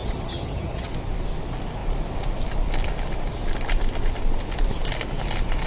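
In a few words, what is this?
rustling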